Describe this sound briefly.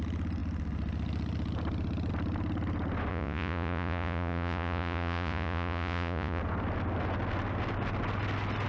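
Motorcycle engine running at road speed, with wind rushing over the microphone.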